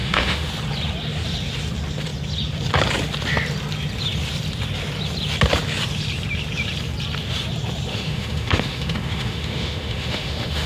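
Two goats butting heads: four sharp cracks of head striking head a few seconds apart, the third a quick double knock.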